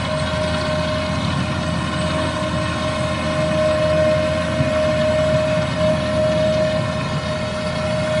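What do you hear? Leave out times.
Ropa Tiger 4 self-propelled sugar beet harvester running as it lifts beets: a steady, high machine whine over a dense low rumble of engine and cleaning gear.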